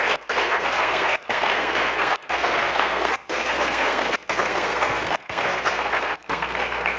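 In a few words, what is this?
applause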